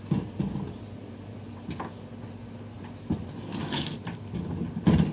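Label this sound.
machine hum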